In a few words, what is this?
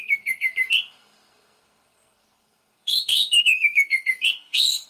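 bird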